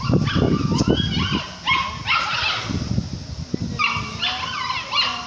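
Beagle whining and yipping in a string of short high-pitched calls, many falling in pitch, with a pause near the middle before another run of whines.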